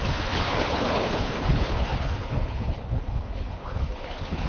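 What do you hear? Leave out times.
Small Mediterranean waves breaking and washing up a sandy beach.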